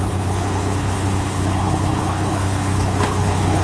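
1995 Ford Ranger's 2.3-litre four-cylinder engine idling steadily.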